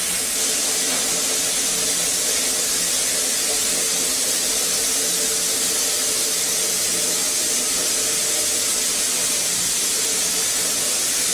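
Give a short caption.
A small, 116-year-old steam locomotive letting off steam as it stands: a loud, steady hiss of escaping steam, with a faint steady tone underneath.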